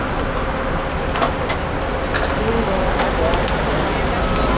Calle Jose Hernandez Alfonso, Santa Cruz de Tenerife - entrance to a store
Recorded at an entrance to a store. Right at the door there was a small fan, with some plastic strips attached to it. It made some interesting crackling sounds that you can hear over the entire recording. The detuned bell is also part of the store, triggered as customers went in and out. Conversations of the customers and passersby. Some street noise in the background. This is a rather busy part of the city. Recorder was placed right at the fan. (sony d50)
Santa Cruz de Tenerife, Spain, 9 September 2016, ~15:00